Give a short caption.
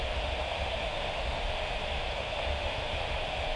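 Steady hiss and hum of a Boeing 737-800's jet engines at taxi idle, heard from a distance, with no change in level.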